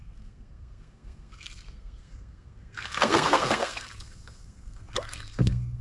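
A hooked bass splashing and thrashing at the water's surface for about a second as it is reeled in to the boat, followed near the end by a few lighter clicks and a short knock.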